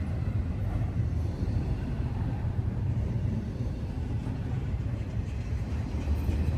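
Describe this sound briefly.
Norfolk Southern intermodal freight train rolling past: a steady low rumble of the cars on the rails.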